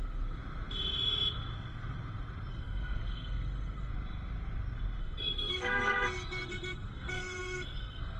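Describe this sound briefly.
Vehicle horns honking in traffic over a steady low rumble of riding and wind noise.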